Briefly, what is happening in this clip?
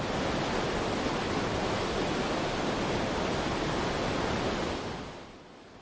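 Floodwater rushing and heavy rain: a steady, loud rush of noise.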